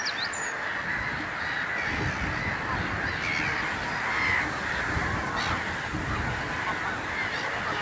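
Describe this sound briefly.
A noisy waterbird chorus: many birds calling at once.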